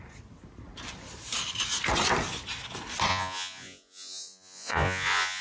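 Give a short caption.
Pages of a hardcover Golden Book picture book being turned and pressed flat by hand.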